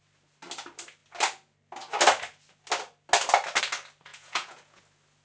CRUSHING BEER CANS
Beer cans being crushed underfoot and put in recycling bin
crackle, crunch